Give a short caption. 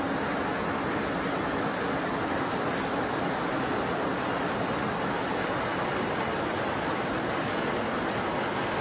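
Nonwoven fibre-processing machinery, a fibre hopper and a roller carding machine, running together as a steady, loud mechanical din with no clear rhythm.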